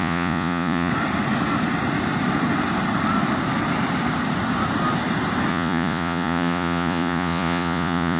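Steady, even roaring noise of hot-air balloons being inflated with hot air, with no rhythm or break.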